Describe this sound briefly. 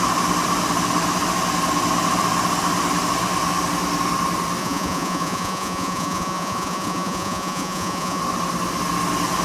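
Mori Seiki SL-45 CNC lathe spindle spinning its 15-inch three-jaw chuck.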